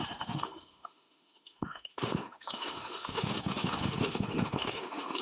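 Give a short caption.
Mountain bike riding a dirt trail: tyres rolling over dirt and the bike rattling over bumps, in two rough stretches broken by short near-quiet gaps.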